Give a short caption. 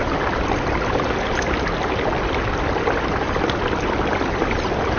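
A mountain river rushing steadily.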